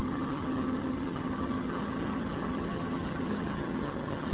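Janus Phoenix 250 motorcycle's single-cylinder engine running steadily at cruising speed, heard from the rider's position, with wind and road noise.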